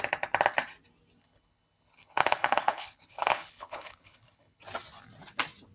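Paper pages of a picture book rustling and crackling as the book is handled and shifted, in three bursts: about half a second in, around the middle, and near the end.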